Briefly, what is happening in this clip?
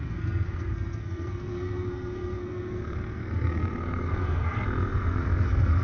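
Kawasaki motorcycle running at road speed, heard from on the bike: steady engine drone under heavy wind noise.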